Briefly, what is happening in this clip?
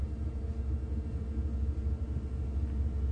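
Ferry's engines droning: a loud, steady low rumble with a constant hum on top, felt through the deck while under way.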